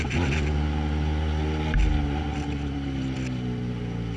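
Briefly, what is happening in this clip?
Yamaha XJ6's inline-four running through an aftermarket Atalla 4-into-1 exhaust, steady under light throttle.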